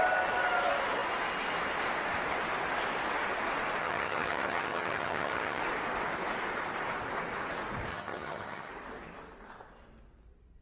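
Live audience applauding, dying away about nine and a half seconds in.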